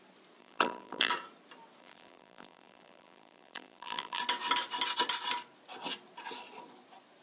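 A spatula scraping and rubbing around the inside of an emptied nonstick frying pan in a dense run of strokes from about three and a half seconds in, lasting about two seconds, followed by a few light knocks. A short clatter of cookware comes about half a second in.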